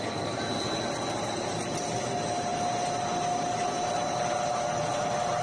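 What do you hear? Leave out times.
Twisted square bar drawing machine running steadily as the twisted steel bar is drawn through and wound onto its take-up drum.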